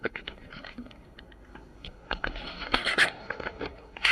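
Handling noise: irregular light clicks and rattles, with a denser, louder cluster about two to three seconds in.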